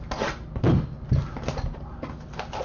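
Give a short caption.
Small cardboard trading-card boxes and packs being handled on a table: scattered taps, clicks and crinkles of box and wrapping.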